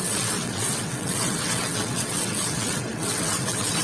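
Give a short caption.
Thin plastic bag rustling and crinkling in the hands as a wrapped lump of modelling paste is handled, over a steady low hum.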